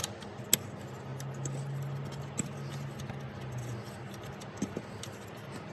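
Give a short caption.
Small metal hand tools and fasteners clinking and rattling as hardware is worked loose by hand: scattered sharp clicks and clinks at irregular intervals.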